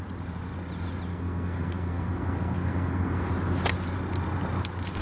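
A steady low motor hum, with a few faint clicks about four and five seconds in.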